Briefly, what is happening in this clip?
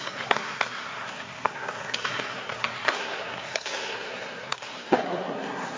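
Ice hockey skates scraping and cutting on rink ice as a goalie drops, recovers and shuffles, with scattered sharp clacks of stick, pads and pucks echoing in the rink.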